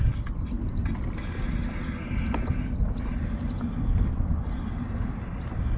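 Fishing reel being cranked steadily while reeling in a hooked fish, a continuous mechanical whirring. Wind rumbles on the microphone underneath.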